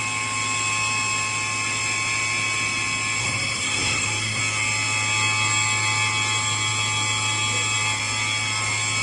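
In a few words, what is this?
CNC grinder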